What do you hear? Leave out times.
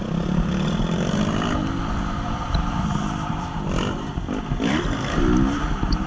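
Honda CRF 250's single-cylinder four-stroke engine under race throttle, revving up and falling back again and again.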